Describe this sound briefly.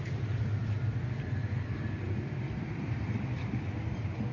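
Motorcycle engine running steadily at low revs, a constant low hum.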